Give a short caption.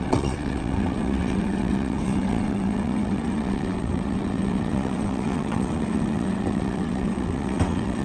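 Mack LR garbage truck's engine running as the truck pulls up to the curb.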